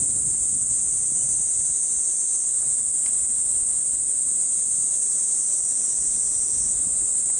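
Steady, high-pitched insect chorus running without a break, with low wind gusts buffeting the microphone near the start.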